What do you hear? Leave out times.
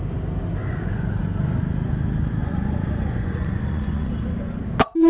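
Street traffic rumbling.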